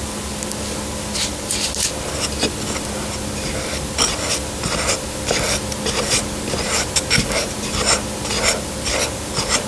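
Tiny metal palette knife spreading and smoothing whipped cream on top of a miniature cake: faint soft scraping strokes, several a second, starting about three and a half seconds in, after a few small clicks.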